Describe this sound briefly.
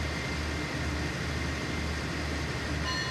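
A diesel express train standing at a platform with its engines idling: a steady low, pulsing drone with a constant whine above it.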